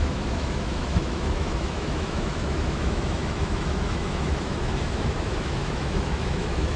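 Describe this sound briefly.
Waterfall and mountain stream rushing in a steady, even roar.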